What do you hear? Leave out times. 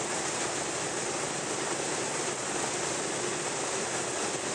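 Boeing B-17's Wright R-1820 Cyclone nine-cylinder radial engines running at idle, a steady unbroken drone.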